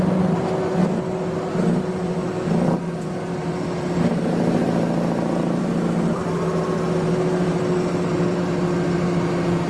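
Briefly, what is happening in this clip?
Scania T164 580 truck's 16-litre V8 diesel running steadily at motorway speed, mixed with tyre and wind noise.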